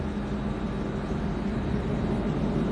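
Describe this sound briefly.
Running noise of an X10 commuter train: a steady low rumble with a few brief clicks.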